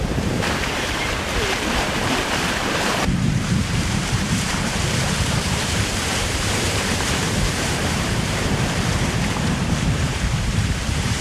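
Sailboat running fast under sail: a steady rush of waves and water along the boat, with wind buffeting the microphone.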